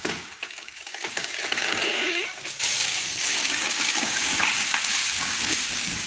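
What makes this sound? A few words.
wood chopping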